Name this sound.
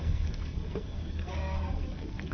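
fishing boat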